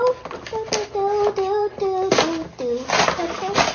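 A child singing a wordless tune to herself with long held notes, followed near the end by a few sharp crinkles and rustles of plastic toy packaging being pulled open.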